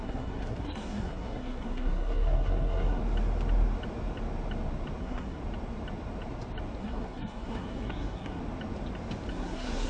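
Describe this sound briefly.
Car turn-signal indicator ticking steadily inside the cabin over low engine and road noise.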